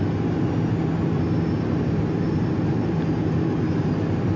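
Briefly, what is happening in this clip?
Cold milling machine running steadily under load, its diesel engine and cutting drum grinding up road asphalt while the conveyor carries the millings into a dump truck.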